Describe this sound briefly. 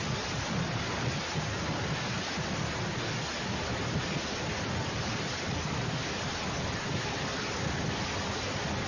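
Loud, steady hiss of static-like white noise, unchanging throughout.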